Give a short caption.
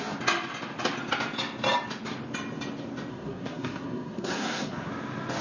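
Factory floor noise: irregular clicks and knocks of aluminium parts being handled on metal work tables over a steady machine hum, with patches of hiss.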